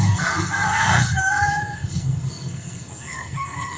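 A rooster crowing in the distance: one faint, drawn-out crow lasting about a second and a half.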